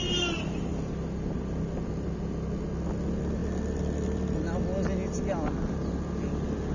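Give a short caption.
TVS Ntorq 125 scooter's single-cylinder engine running at town speed, with steady engine hum and road noise while riding.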